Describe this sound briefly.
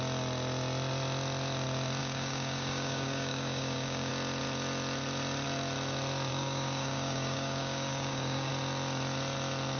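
ECHO PAS2620 power head's small two-stroke engine driving an articulating hedge trimmer attachment through shrubs, held at steady full throttle.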